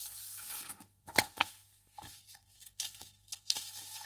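Handling sounds of a paper booklet being picked up and its pages turned: a rustle, then a few light clicks and knocks on the table, the sharpest a little over a second in.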